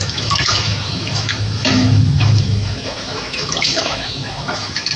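Handfuls of wet, soaked rice dropped by hand into a pot of water, with several small splashes and drips of water.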